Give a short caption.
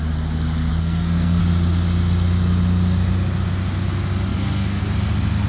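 Heavy diesel semi-trailer trucks hauling container trailers through a roundabout at low speed, a deep steady engine drone with car traffic passing.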